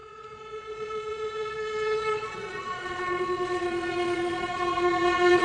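Viola bowing long held notes, swelling up from silence and growing steadily louder. About two and a half seconds in it moves to a slightly lower note, and a second, higher note then sounds with it.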